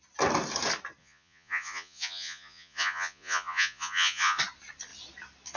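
Gift items and their plastic packaging being handled: a short rustle about half a second in, then a scatter of light clicks, taps and crinkles as small plastic things are moved and set down.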